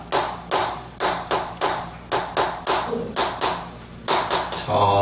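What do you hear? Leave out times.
Chalk writing on a blackboard.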